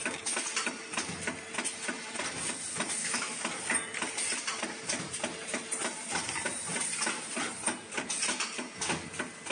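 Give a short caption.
JBZ-500E 30-ton hydraulic paper plate machine running: a dense, rapid clatter of knocks over a constant high hiss.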